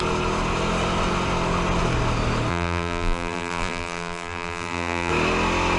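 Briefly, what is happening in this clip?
Quad bike (ATV) engine running on a dirt trail, its pitch rising and falling again and again as the throttle is opened and eased.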